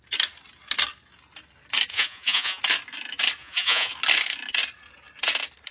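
Marbles clattering down a plastic marble run and dropping into its catch tray: a long run of sharp hard clicks and clacks in quick clusters, thickest in the middle.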